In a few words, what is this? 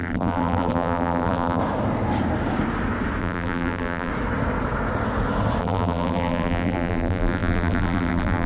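road traffic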